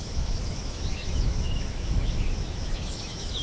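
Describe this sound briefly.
Small birds chirping and twittering, many short high calls, some sliding up or down in pitch, over a steady low rumble.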